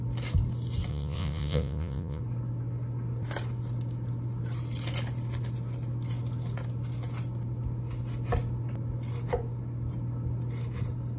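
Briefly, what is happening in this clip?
Chef's knife cutting a red onion on a wooden cutting board.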